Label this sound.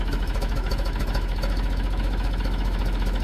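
diesel engine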